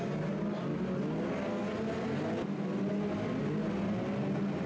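Several BriSCA F2 stock cars racing together, their engines revving up and down in overlapping rising and falling tones.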